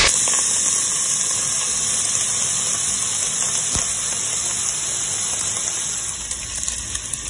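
Diced pancetta frying in its rendered fat in an enamelled cast-iron pot, a steady sizzle. It drops sharply in level under half a second in, and scattered crackling pops come more often near the end as the fat renders and the pancetta browns.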